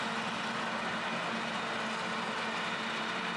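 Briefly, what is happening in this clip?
Claas Jaguar 970 forage harvester chopping maize with its Orbis 750 header, blowing the chopped crop up its spout into a trailer alongside. Its engine runs steadily under load, with a steady high whine over the machine noise throughout.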